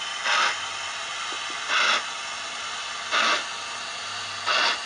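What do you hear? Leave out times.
Sound decoder of a Hornby OO-scale Class 5 steam locomotive model, through a bass-enhanced speaker.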